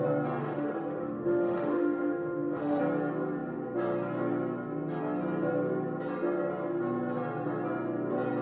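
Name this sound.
church bells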